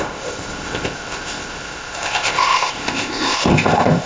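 A thin wooden roof panel is set onto a model boat's wooden cabin and pressed into place, wood knocking and rubbing on wood. A sharp click comes just after the start, and a loud flurry of knocks and scraping comes near the end.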